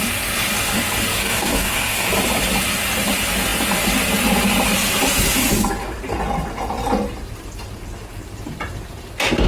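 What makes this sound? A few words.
water tap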